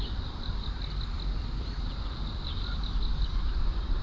Birds singing, In the side of the road, Sound of insects, Traffic Sound
Hualien County, Taiwan, 9 October 2014, 07:10